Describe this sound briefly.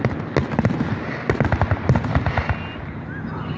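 Aerial fireworks display.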